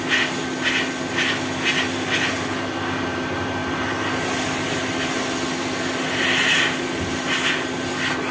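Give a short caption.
Hot air rework gun blowing steadily on a laptop motherboard to heat solder, a steady hiss with a constant hum underneath.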